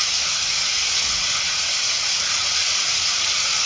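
Onion-tomato masala with ground spices sizzling steadily as it fries in a pan.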